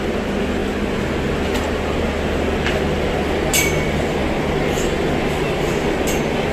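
Steady low engine drone of a car ferry's machinery, with a few short metallic clinks about halfway through and near the end.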